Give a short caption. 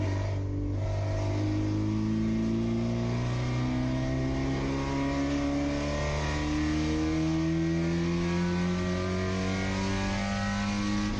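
Race car engine heard from inside the car, pulling hard under full throttle with its pitch climbing steadily through each gear.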